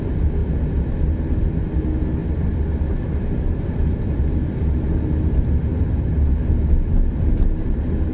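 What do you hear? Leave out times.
Steady low rumble of an automatic car driving at an even city speed, engine and tyre noise heard from inside the cabin.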